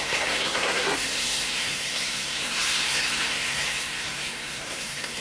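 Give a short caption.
Spinach frying in a pan on the hob, with a steady sizzle.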